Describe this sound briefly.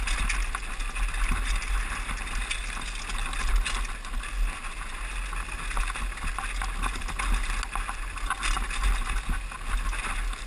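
Mountain bike rolling fast down a rocky dirt trail, recorded on a GoPro: a steady rush of tyres on loose gravel with wind buffeting the microphone in a low rumble, and scattered sharp clicks and knocks as the bike rattles over rocks.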